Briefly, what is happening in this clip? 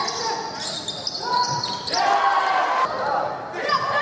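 A basketball being dribbled and bouncing on a gym court, with players' and coaches' voices calling out across the game, echoing in a large hall.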